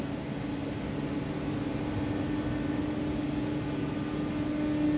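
BB 27300-class electric locomotive humming at standstill with a steady, unchanging tone over a low rumble, growing gradually louder. This is its traction and cooling equipment running before it pulls away.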